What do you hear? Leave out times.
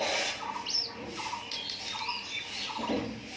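Small black downy chick peeping: a string of short, high, squeaky calls, some rising and falling in pitch, with a few light clicks.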